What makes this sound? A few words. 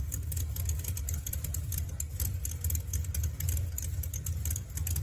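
car engine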